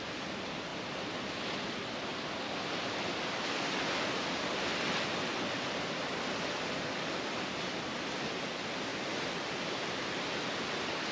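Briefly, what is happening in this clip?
Ocean surf breaking and washing up the shore.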